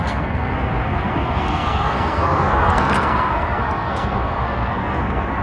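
Steady outdoor rushing noise that swells a little about halfway through and eases off again, with a few faint clicks.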